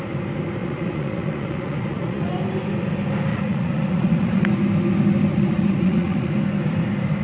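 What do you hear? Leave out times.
Hot oil sizzling and crackling around donuts frying in a frying pan, over a steady low rumble.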